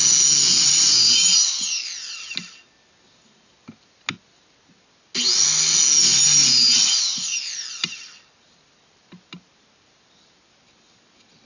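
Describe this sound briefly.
Handheld circular saw cutting 2x12 dimensional lumber in three runs.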